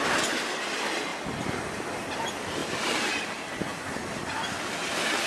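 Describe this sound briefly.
Freight cars of a double-stack container train rolling past close to the microphone: a continuous rumble and rattle of steel wheels on the rail, with repeated clacks.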